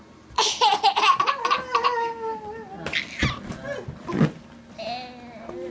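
A one-year-old child laughing: a long, high laugh starting about half a second in that slides slowly down in pitch, then softer vocal sounds near the end.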